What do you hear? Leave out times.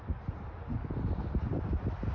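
Wind buffeting the phone's microphone: an uneven, gusty rumble with no steady tone.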